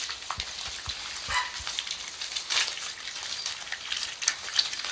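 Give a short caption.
Several puppies crunching dry kibble: a faint, steady patter of small crunches and clicks.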